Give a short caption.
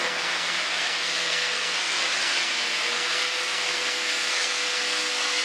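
Kobelco SK350NLC hydraulic excavator running under load, its diesel engine and hydraulics working steadily with a steady whine as it digs soil and swings to load a dump truck.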